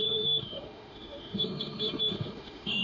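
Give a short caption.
Several short high-pitched beeping tones.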